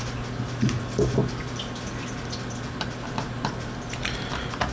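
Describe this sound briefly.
An Anytone AT-3318UV handheld radio being picked up and handled during disassembly: scattered small clicks and taps of its case.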